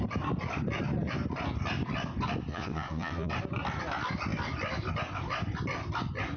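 A pen of fattening pigs squealing and grunting loudly and without pause, many animals calling over one another.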